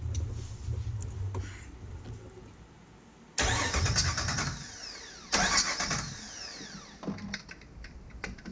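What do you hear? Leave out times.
Starter cranking the Jeep Wrangler TJ's 4.0-litre inline-six in several short spells for a compression test, the engine turning over without firing. Loud hissing bursts come between the spells of cranking.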